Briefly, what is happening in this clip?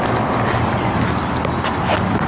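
Outdoor background noise picked up by a handheld phone.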